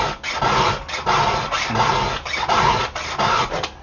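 Round chainsaw file rasping across the steel cutter teeth of a skip-tooth saw chain in repeated strokes, about two a second. It is a quick touch-up sharpening of teeth dulled by cutting in rocks.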